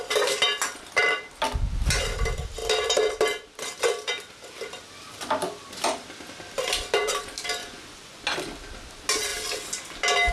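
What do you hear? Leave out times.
Metal spoon scraping and clinking against pots as cooked food is scooped and stirred.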